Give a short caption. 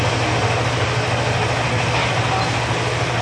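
Horizontal feed mixer on a test run.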